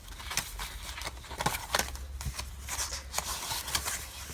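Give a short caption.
Pages of a handmade paper junk journal being turned and handled: faint rustling of paper and cardstock with scattered light taps and clicks.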